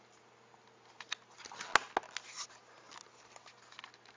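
A few scattered clicks of a computer keyboard and mouse during copy-and-paste, the loudest about two seconds in, over a faint steady hum.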